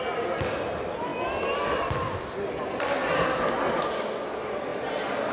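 Basketball bouncing on a hardwood gym floor: a few separate thuds, the loudest a little over one and a half seconds in, over steady chatter of voices echoing in the gym.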